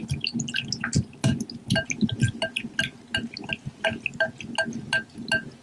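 Whisk stirring runny slime in a glass bowl: faint, irregular wet clicks and ticks, several a second, with one louder click about one and a half seconds in. The slime is really watery, which the maker puts down to using too much activator.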